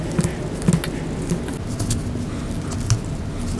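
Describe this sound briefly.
Scissors and cutting pliers snipping through the leather lacing of a baseball glove's web.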